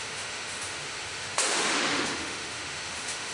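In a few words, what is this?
gunshot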